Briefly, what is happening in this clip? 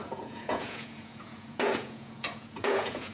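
Metal parts and hand tools clinking and knocking against a driveshaft's U-joint yoke held in a bench vise as a new U-joint is fitted: about eight sharp clinks, irregularly spaced, over a faint steady hum.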